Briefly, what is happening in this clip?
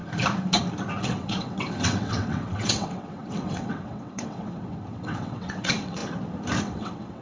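Water sloshing and splashing softly in a steel pot as hands gently swirl and rub raw cut potato sticks, washing the starch out of them.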